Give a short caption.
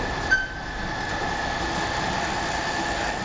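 Portable belt stacker conveyor running steadily with sacks on its belt.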